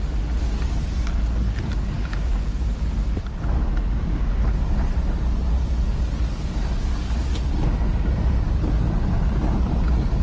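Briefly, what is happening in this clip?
Heard from inside the cabin, a vehicle drives over a rough gravel and rock road: a steady low rumble of engine and tyres, with a few faint knocks from the bumpy surface.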